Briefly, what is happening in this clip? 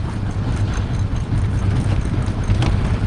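An engine running steadily with a low, even hum.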